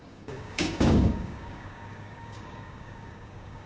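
An office door is pulled shut. The latch clicks and the door closes with a heavy thud about a second in.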